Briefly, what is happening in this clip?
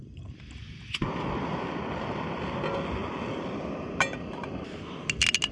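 Eggs frying in a small pan on a gas canister camp stove, sizzling with many sharp crackles and pops.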